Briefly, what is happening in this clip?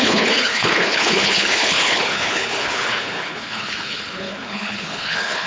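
Radio-controlled monster trucks racing side by side on a hard floor: motors whining and tyres squealing, with a few sharp knocks as they hit a wooden jump ramp and land.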